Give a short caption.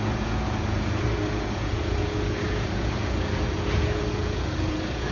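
A steady low mechanical hum with a few held tones above it that swell and fade.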